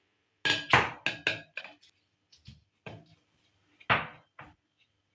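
A clear fluted plate and a silicone spatula knocking against a glass mixing bowl as flour is tipped and scraped into it: irregular sharp knocks, a quick cluster about half a second in and the loudest about four seconds in.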